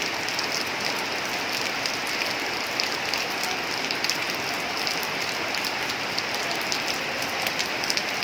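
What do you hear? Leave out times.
Heavy rain falling steadily on sheet-metal roofs and trees: an even hiss dense with sharp little ticks of individual drops.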